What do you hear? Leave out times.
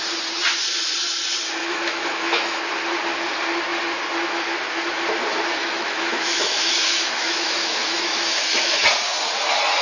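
Steam cleaner's floor tool hissing steadily as it jets steam onto carpet.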